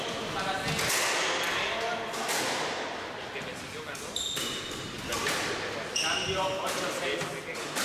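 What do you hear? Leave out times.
Squash ball smacking off the court walls and wooden floor in a rally, with short sneaker squeaks on the court floor.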